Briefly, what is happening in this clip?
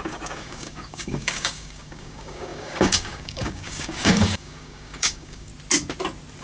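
Scattered short clicks and knocks of handling as the remote-control receiver's plug and box are fitted to a Grundig 2x4 Super video recorder.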